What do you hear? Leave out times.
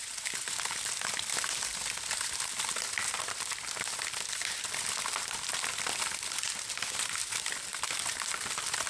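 Live eels thrashing in a plastic basin under a handful of coarse salt.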